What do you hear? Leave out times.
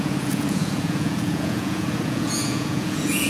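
Steady low rumble of background noise.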